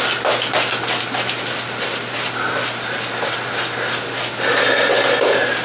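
Gillette Black Beauty adjustable double-edge safety razor scraping through lathered stubble in short strokes, a run of crackly strokes near the start and another cluster about four and a half seconds in.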